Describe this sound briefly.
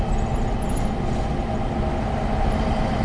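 MAN NG 263 articulated city bus running.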